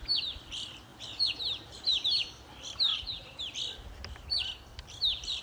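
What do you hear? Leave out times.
Black-capped chickadee calling.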